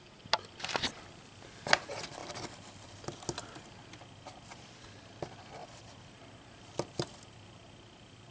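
A few light clicks and taps at irregular intervals: a fingertip pressing the small push button on a buck converter's LED voltmeter, switching the voltage it shows.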